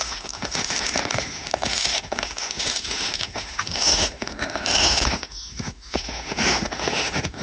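Paper pull-tab seal strips being torn off a cardboard phone box while the box is handled: faint tearing, rustling and scraping, with a sharper click about five seconds in.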